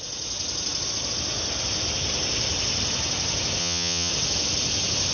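Steady high-pitched insect drone over a low outdoor rumble, starting abruptly.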